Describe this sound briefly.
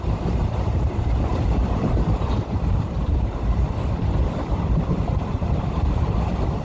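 A train running along the track, with a steady low rumble.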